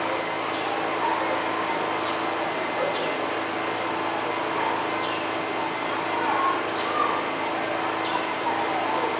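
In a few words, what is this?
outdoor ambience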